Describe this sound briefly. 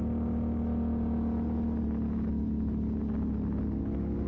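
ATV engine running steadily under way.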